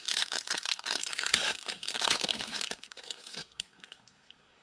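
Foil wrapper of a 2018 Donruss football card pack crinkling and tearing as it is ripped open by hand. The crinkling stops about three seconds in, followed by a few light ticks.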